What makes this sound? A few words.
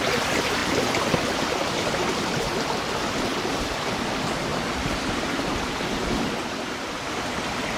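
stream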